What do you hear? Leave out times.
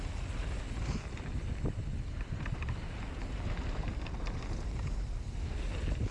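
Wind buffeting the microphone of a camera on a mountain bike riding a dirt trail, with tyre rumble over the dirt and scattered knocks and rattles from the bike over bumps.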